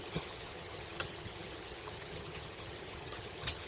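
A few light clicks from fingers handling a laptop LCD panel and the taped display connector on its back, with a sharper click near the end.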